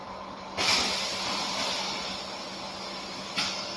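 Semi-automatic PET bottle blow moulding machine running with a steady hum, with a sudden loud hiss of compressed air about a second in that fades away over a second or so, and a second, shorter hiss near the end.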